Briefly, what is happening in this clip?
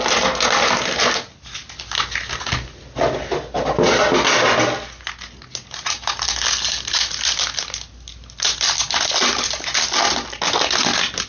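Foil trading-card booster-pack wrappers crinkling as they are handled and opened, in a string of bursts with short pauses between them.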